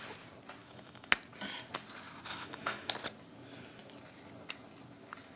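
Scattered light clicks and taps of a plastic cosmetic tube and its packaging being handled and opened, several in quick succession about halfway through.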